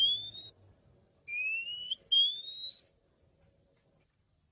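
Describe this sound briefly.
Oriental magpie-robin singing: a loud burst of rapid chattering notes.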